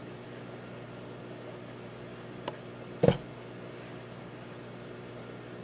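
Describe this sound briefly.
Steady hum and water bubbling from a running aquarium's filter or pump. A faint click.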